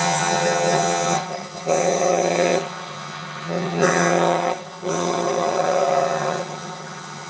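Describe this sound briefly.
Big-rig air horns blasting as semi trucks drive past, with the diesel engines running between blasts. Five loud chord blasts come in quick succession.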